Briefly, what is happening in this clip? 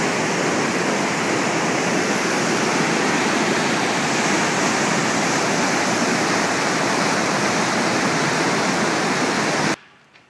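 Waterfall and whitewater rapids rushing in a steady, even roar of water.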